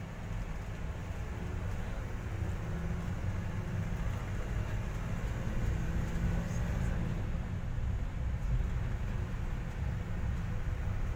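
Bus engine and road noise, a steady low rumble heard from inside the cabin while driving.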